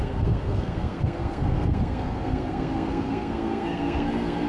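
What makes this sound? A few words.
wind, engine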